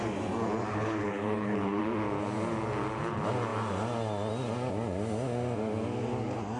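Sidecar motocross outfit's engine revving hard under load, its pitch rising and falling again and again as the throttle is worked.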